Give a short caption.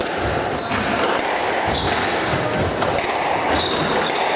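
Squash balls being struck and smacking off walls and floor, a string of sharp echoing impacts, over a murmur of voices in a large hall.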